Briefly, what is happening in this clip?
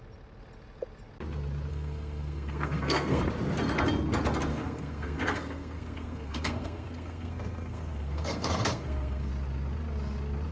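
Diesel engine of a Caterpillar 320B excavator running steadily at working revs, with several bursts of rattling clatter as buckets of soil and rocks are dug and dropped into a steel dump truck bed.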